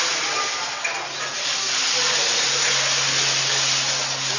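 1870 steam beam engine running: a steady hiss of steam, with sharp clicks from the moving machinery about once a second and a low steady hum.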